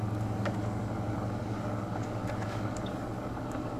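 Steady low electrical hum from aquarium equipment, a constant drone with a few faint clicks over it.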